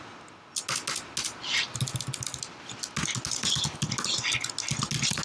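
Typing on a computer keyboard: an uneven, rapid run of key clicks that starts about a second in.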